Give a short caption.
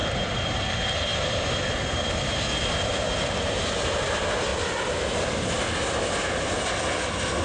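Boeing 737-300's CFM56-3 turbofan engines at takeoff power during the takeoff roll.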